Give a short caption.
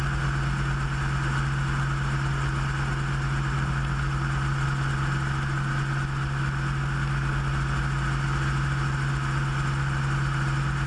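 Helicopter in steady cruise flight, heard from a camera mounted on the outside of its fuselage: an unchanging loud drone of engine and rotor with a strong steady low tone, over wind rush and rumble.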